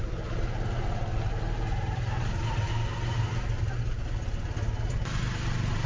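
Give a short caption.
Small motorcycle engine of a Philippine tricycle running steadily under way, heard from inside its sidecar.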